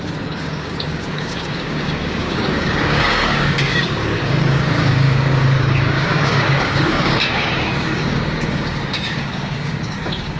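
Martabak telur frying in oil on a large flat iron griddle, sizzling, with metal spatulas scraping and tapping on the pan as the martabak is folded and turned. A low hum swells through the middle.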